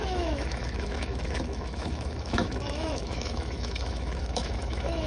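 A spatula stirring and scraping browning ground beef and sausage in a pan, with two sharp knocks of the spatula against the pan, the louder about two and a half seconds in, over a steady low hum.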